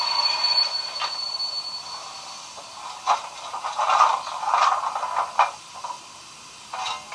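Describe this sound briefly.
Stationary steam locomotive sounds from a model railway DCC sound decoder, Jamie Goodman's 3-cylinder LMS sound file in a LokSound 5, played through a small 25x25x7 mm megabass speaker.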